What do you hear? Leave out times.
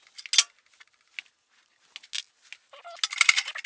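Scattered clanks, clicks and knocks of metal and plastic parts as a power wheelchair's seat is unbolted and pulled off its base, with several short bursts of a cordless drill run in brief spurts.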